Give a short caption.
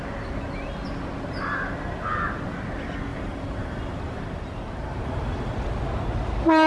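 Low rumble of a distant approaching train with a few bird calls.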